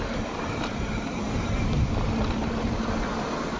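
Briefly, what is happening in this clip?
Cannondale Moterra electric mountain bike rolling fast over a rough dirt trail: a continuous rumble of tyres and the frame rattling and clattering over bumps, with a steady low hum under it.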